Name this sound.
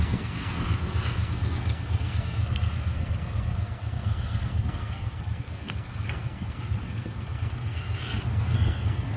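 car engine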